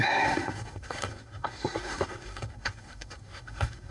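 Small tool-kit parts being handled by hand: a faint, irregular run of light clicks and taps, the loudest a little before the end.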